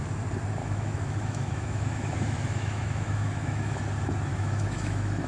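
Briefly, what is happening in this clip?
Engine of a lifted Jeep Grand Cherokee running under load as it crawls through deep mud ruts.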